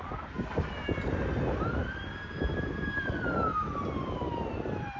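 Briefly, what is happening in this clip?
Fire engine's wail siren, slow rising and falling sweeps that grow louder as it approaches, over the noise of passing road traffic.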